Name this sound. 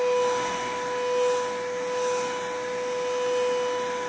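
vacuum cleaner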